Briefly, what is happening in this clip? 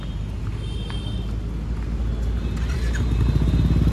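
Motorcycle engine running and being revved.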